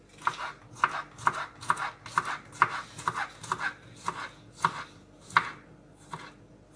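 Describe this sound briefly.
Kitchen knife chopping garlic on a wooden cutting board.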